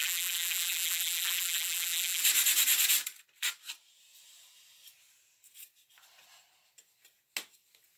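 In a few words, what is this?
sandpaper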